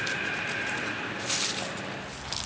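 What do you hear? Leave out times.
Bare hands pressing and patting potting soil and dry leaves down into a plant pot: soft rustling and crackling with a few small clicks.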